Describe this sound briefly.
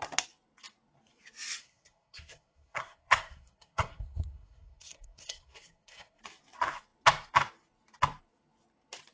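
Tarot cards being handled and laid down on a wooden desk: an irregular run of sharp taps and clicks.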